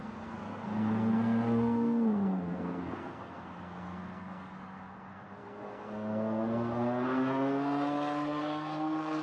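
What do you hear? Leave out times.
Ferrari sports-car engines accelerating hard through the gears as they pass: a rising engine note cut by quick upshifts, in two long pulls.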